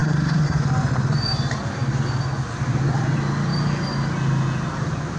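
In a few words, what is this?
vehicle engine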